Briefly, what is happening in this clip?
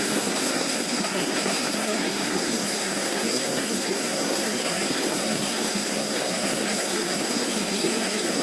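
Steady rushing of flowing stream water.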